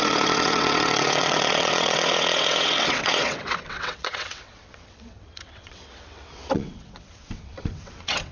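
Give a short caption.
Woodworking with a power drill: knocks and clatter of boards being handled and fitted.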